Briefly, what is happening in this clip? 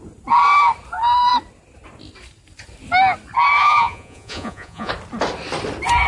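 Domestic fowl calling: about five short, clear, pitched calls, several coming in close pairs, with faint rustling between them.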